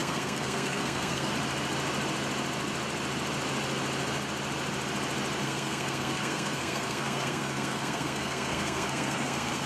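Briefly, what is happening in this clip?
Light helicopter in flight, heard from inside the cabin: the engine and rotors make a steady, unchanging drone with a constant hum and a wide rushing noise over it.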